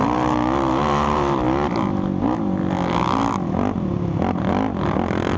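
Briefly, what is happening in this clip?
Yamaha YFZ450R quad's big-bore 478 cc single-cylinder four-stroke engine with a DASA exhaust, revving hard under load through the sand. Its pitch climbs and drops over and over as the throttle is worked and gears change.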